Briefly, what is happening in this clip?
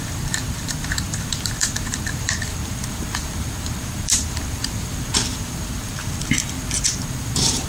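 Small screws and a screwdriver clicking and ticking against the metal backing plate of a windshield washer pump as the screws are set in and turned down.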